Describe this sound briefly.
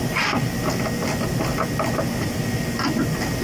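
Irregular small metal clicks and ticks of a hand tool working on the wiper linkage inside the cowl.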